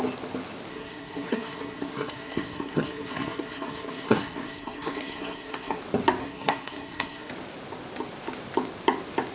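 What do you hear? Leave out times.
Wire whisk clicking and scraping against a glass mixing bowl as flour is stirred into wet ingredients to make batter, in quick irregular taps that grow louder later on.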